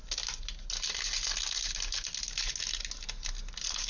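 Foil trading-card pack wrapper crinkling and crackling in the hands as it is handled and pulled open at its crimped top seam: a dense run of small irregular crackles.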